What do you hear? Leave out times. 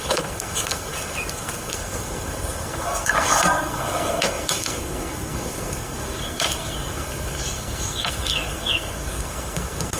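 Several sharp clinks of a metal spoon against a plate, with small birds chirping in short calls in the background.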